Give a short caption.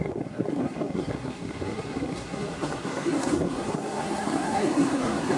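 Electric suburban train passing close by: a wheel-on-rail rumble that grows louder as the carriages go past, with a steady hum and a couple of sharp clacks.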